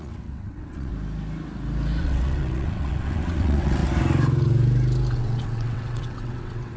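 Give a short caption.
A motor vehicle passing close by, heard from inside a car.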